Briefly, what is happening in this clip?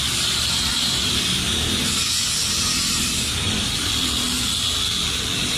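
Hand-held electric polisher with a 3,000-grit polishing pad running steadily on granite, the final polishing step.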